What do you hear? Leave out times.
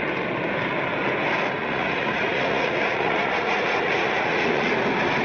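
F-22 Raptor's twin Pratt & Whitney F119 turbofans in afterburner on the takeoff run and lift-off, a loud, steady jet roar that swells slightly as the jet climbs away past the camera.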